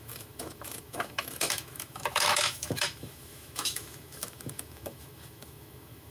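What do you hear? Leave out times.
Thin clear acetate plastic sheet being handled and cut to a circle around a cardstock ring: scattered small clicks and crinkles.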